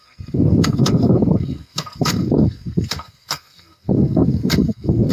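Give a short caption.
Rice stalk bundles being beaten by hand against a wooden threshing rack.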